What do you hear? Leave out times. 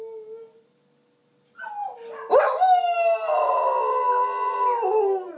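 A nine-month-old Groenendael (Belgian Shepherd) puppy howling: about six long howls with short breaks between them.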